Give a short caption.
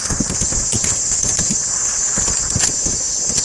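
Computer keyboard being typed on: irregular runs of key clicks, over a steady high-pitched hiss.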